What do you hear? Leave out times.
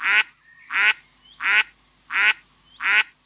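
A waterbird calling.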